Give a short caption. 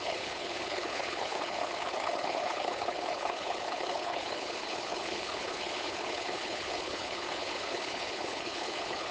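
Wood lathe running steadily, a constant mid-pitched machine hum with some rattle while the workpiece spins.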